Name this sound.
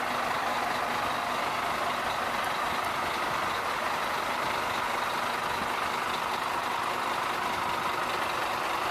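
truck engine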